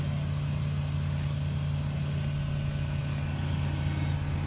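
Light aircraft's piston engine and propeller droning steadily at cruise, heard inside the cockpit, with a constant hiss of airflow.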